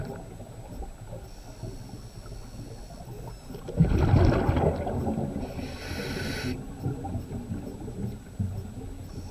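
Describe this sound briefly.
Scuba diver breathing through a regulator underwater.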